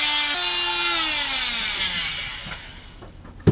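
Nuts being worked loose off the old bulkhead's threaded bolts: a loud squeal that jumps up in pitch after about half a second, then slides down and fades over the next two seconds. A single sharp knock follows near the end.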